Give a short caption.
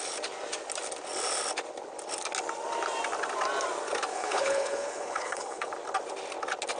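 Japanese pull saw cutting shallow lines into a small piece of walnut: irregular runs of short rasping strokes with pauses between them.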